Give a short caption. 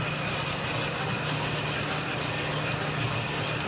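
Full-auto band saw tissue-paper cutting machine running: steady mechanical noise from the saw, conveyor and feed mechanisms.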